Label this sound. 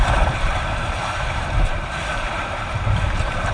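river water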